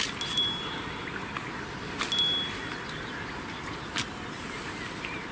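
Small bite-alarm bell on a fishing line tinkling briefly twice, each a short high ding, among a few sharp clicks as the line is drawn taut.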